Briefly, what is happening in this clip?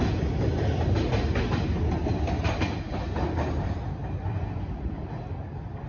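MTA R160A subway train running out of the station, wheels clicking rhythmically over the rail joints under a heavy rumble. It fades steadily as it pulls away into the tunnel.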